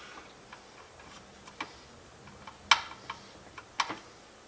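Scattered light clicks and taps from a small right-angle corner clamp being adjusted on the styrene plastic walls of a model kit resting on a glass sheet, with two sharper clicks about three and four seconds in.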